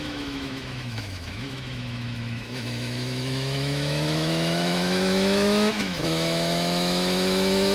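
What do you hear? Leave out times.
Sport motorcycle engine accelerating hard.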